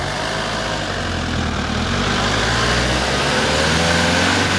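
Street traffic: a motor vehicle's engine running close by, steady and growing a little louder over the first few seconds.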